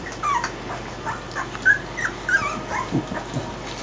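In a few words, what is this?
puppy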